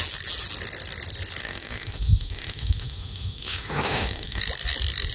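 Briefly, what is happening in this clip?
Steady high insect buzz with a few faint chirps.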